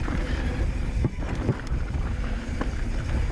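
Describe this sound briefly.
Polygon Square One full-suspension mountain bike ridden fast down a rough, rocky dirt trail: a steady rush of wind on the handlebar camera's microphone over the rumble of tyres on dirt and gravel, with several sharp knocks as the bike hits bumps.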